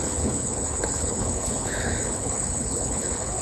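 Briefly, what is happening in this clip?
A steady, high-pitched chorus of insects.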